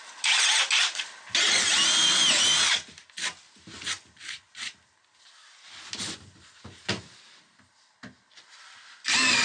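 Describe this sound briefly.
Cordless drill driving screws into timber framing. It runs in bursts.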